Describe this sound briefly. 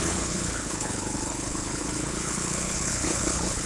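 Trials motorcycle engines running steadily as the bikes ride a dirt trail, heard from on board a following bike, the pitch wavering a little with the throttle.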